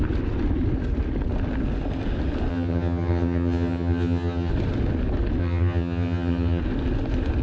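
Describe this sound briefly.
Wind rumbling over an action camera's microphone while a mountain bike rolls fast down dry dirt singletrack, its tyres crunching and rattling on the trail. The noise is steady.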